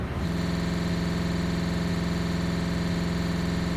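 Steady electrical buzz: a low hum with many evenly spaced overtones, starting about half a second in and holding at one level.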